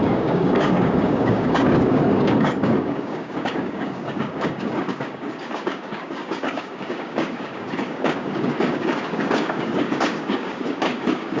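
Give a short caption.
A vintage railway carriage's wheels rolling over jointed track, clicking over the rail joints and pointwork.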